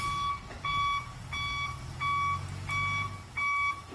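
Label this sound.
reversing alarm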